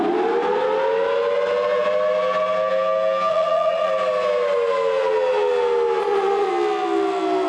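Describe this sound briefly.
Federal Signal Thunderbolt 1000T siren sounding the attack signal, a wavering wail.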